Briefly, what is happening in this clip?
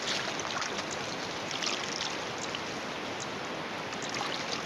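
Shallow pond water splashing and sloshing as hands and legs churn through it while feeling for fish among the weeds, over a steady hiss.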